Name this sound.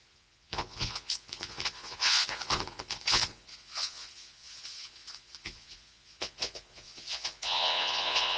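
die-cutting machine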